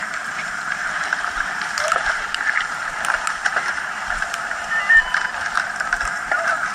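Skis sliding and scraping on packed snow, with many short, sharp clicks of skis and poles, over a steady, even hiss.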